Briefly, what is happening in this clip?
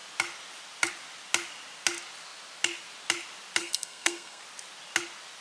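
Wooden baton striking the spine of a thin-bladed Old Hickory kitchen knife, driving it down into a stick of wood.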